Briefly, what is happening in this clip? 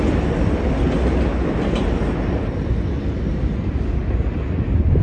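New York City subway 4 train running on the rails, a steady low rumble with a few faint clicks that slowly fades.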